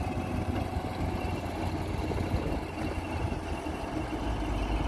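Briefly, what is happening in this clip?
Hyundai dump truck's diesel engine running steadily while its hydraulic hoist raises the tipper bed to dump a load of soil. A few sharp knocks break through.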